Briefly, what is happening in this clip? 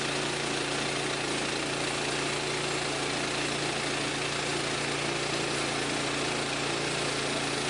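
Woodland Mills HM130 Max portable bandsaw mill running, its gas engine driving the band blade through an oak log as the saw head is pushed along the track.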